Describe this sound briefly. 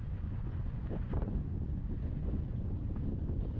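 Strong wind buffeting a microphone carried on a moving electric scooter, a heavy steady rumble throughout.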